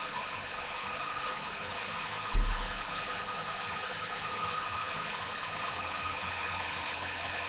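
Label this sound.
café machinery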